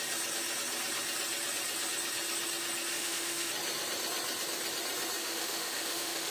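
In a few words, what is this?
saw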